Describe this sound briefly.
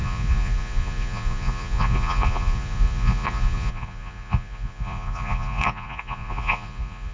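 Handling noise from a fly rod and line being worked by hand: scattered sharp clicks and taps.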